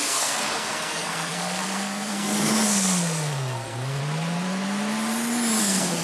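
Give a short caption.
Unmanned drone aircraft's engine whining as it flies past.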